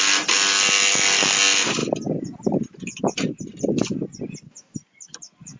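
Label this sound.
impact driver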